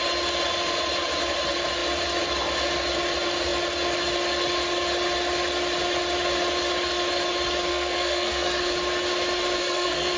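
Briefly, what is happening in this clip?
Electric mixer running steadily at one speed, beating eggs until they turn slightly foamy.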